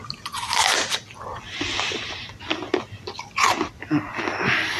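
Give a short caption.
A person biting into and chewing a raw apple close to the microphone.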